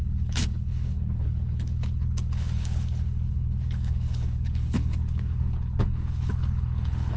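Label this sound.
car engine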